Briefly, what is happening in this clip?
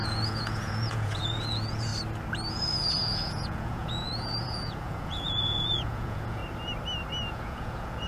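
Bald eagle calling.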